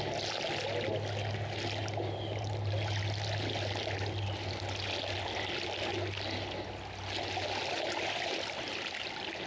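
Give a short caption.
Bicycle tyres rolling through a shallow creek over a rock bed, with steady splashing and running water that rises and falls in surges.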